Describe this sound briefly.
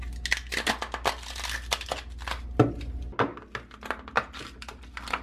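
Ice cubes being cracked loose from plastic ice cube trays and clattering into a clear plastic bin, in repeated bursts of cracking and rattling with short pauses between.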